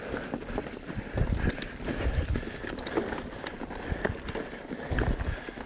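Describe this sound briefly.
Electric mountain bike descending a rough trail at speed: tyres rolling over dirt and dry leaves, with a constant rattle of chain and frame clicks and knocks, and uneven low thumps as it hits bumps.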